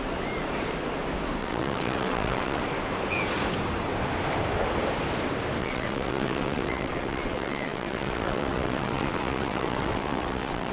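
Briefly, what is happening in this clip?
Black Sea waves washing onto the shore, with wind buffeting the microphone.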